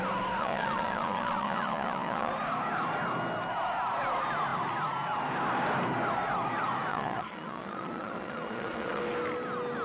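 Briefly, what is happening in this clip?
Emergency vehicle siren wailing.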